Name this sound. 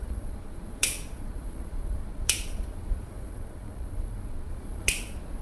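snapping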